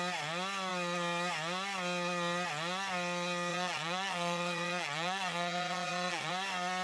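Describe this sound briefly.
Two-stroke chainsaw ripping lengthwise through a suren log under load.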